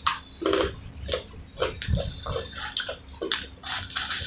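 Close-miked chewing of french fries: a run of short crunching mouth sounds, about three a second, with a sharper click near the end.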